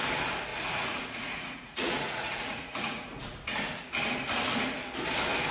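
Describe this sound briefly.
Manual chain hoists rattling and clicking as their hand chains are pulled hand over hand, lifting a boat hull free of its mould. The clatter is nearly continuous, with a few brief pauses.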